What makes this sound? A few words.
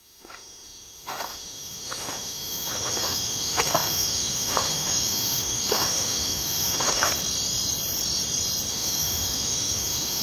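cricket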